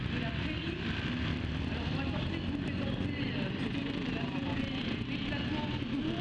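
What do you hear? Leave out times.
Motorcycle engines running on a road-racing circuit, a continuous loud din.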